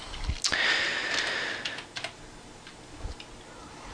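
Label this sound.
computer keyboard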